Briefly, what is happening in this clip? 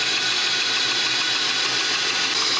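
Small Ingco benchtop band saw running steadily while its blade cuts short kerfs into a thin plywood strip. The blade-guide bearings give a loud, steady high whine, which the owner puts down to his homemade cutting guide.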